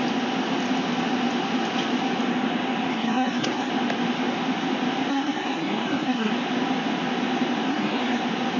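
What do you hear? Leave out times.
A steady machine hum with an even hiss, unchanging throughout, like an appliance running in a small room.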